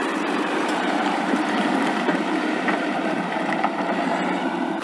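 Steady running noise of a miniature toy tractor's drive as it moves along, with a few faint clicks in the middle.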